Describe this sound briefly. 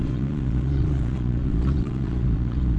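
A steady low mechanical hum made of several even tones, like an engine running at a constant speed.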